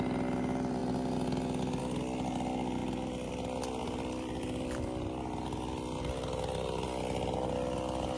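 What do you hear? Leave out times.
Two-stroke chainsaw running loud and close, its engine pitch wavering up and down.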